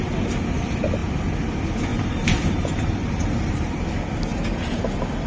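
Steady low rumble of a working street-food kitchen, with a few light metallic clinks of utensils, one sharper clink about two seconds in.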